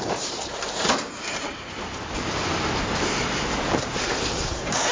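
Table saw shipping packaging being pulled away by hand: plastic and foam rustling and scraping against the cardboard box, with a few knocks.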